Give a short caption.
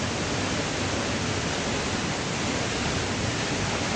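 Tall waterfall pouring into a plunge pool: a steady, unbroken rush of falling water.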